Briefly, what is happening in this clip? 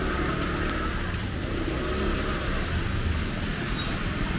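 Road traffic.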